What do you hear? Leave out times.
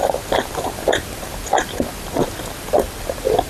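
Close-up mouth sounds of someone chewing wide, chewy Chinese glass noodles in spicy buldak sauce: many quick clicks and smacks in bursts.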